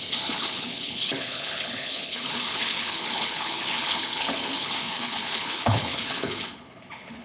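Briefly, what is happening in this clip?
Kitchen faucet running into the sink while a plastic refrigerator drawer is rinsed under the stream.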